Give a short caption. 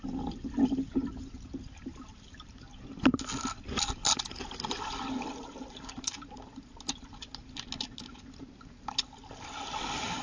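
Swimming-pool water heard through a camera's underwater case: muffled bubbling and splashing in bursts, several times, over a low steady hum.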